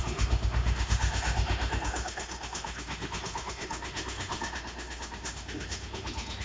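A small engine or motor running with a fast, even pulse and a low rumble, stopping abruptly near the end.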